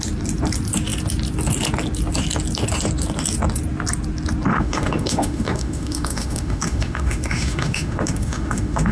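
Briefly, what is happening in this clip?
Devon Rex cat biting and chewing chunks of raw venison, a close, dense run of irregular smacks and clicks.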